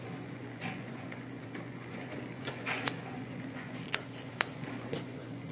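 Lock pick and tension tool working the sliders of a Vidmar slider lock: a scatter of small sharp metallic clicks, several coming close together in the second half, over a faint steady hum. In slider picking, clicks like these can mean a slider has been lifted high enough.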